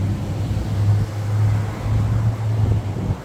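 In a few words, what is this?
engine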